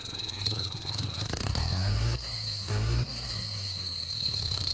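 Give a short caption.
Tractor engine starting and being revved with a turbo-sound whistle fitted on its exhaust stack. The whistle gives a high, steady, turbocharger-like whine that climbs and falls with each rev.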